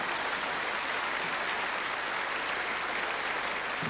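A large audience applauding a comedian's punchline, a dense, steady clapping that holds at the same level throughout.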